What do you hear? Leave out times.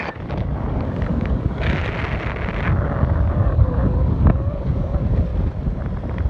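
Wind buffeting the microphone of a phone filming from a moving vehicle, over a steady low road rumble.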